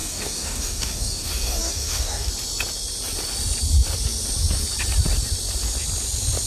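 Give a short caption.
A steady high insect buzz in summer heat, with footsteps on grass and a dirt path and a few soft knocks.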